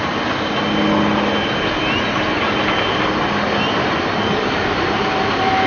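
Double-headed steam train of PB15 448 and AC16 221A steam locomotives approaching in the distance, heard as a steady rumble. A low droning tone comes and goes several times, and faint bird chirps sound over it.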